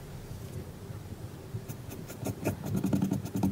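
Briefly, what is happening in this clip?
Paintbrush working acrylic paint on canvas: faint scratchy strokes and small clicks.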